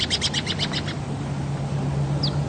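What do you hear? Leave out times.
Farm morning ambience of songbirds.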